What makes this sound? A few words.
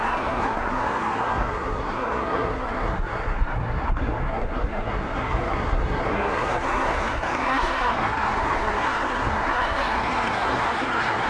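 jet airliner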